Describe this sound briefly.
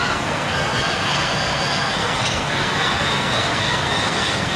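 Several wild birds chirping and calling, with quick runs of short repeated chirps over a steady background hiss.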